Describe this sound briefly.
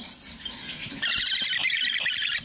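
Several European bee-eater nestlings giving their rolling "gyurgyu" food-begging calls.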